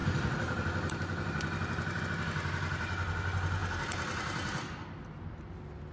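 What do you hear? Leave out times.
A motor runs steadily with a held high note over a low hum.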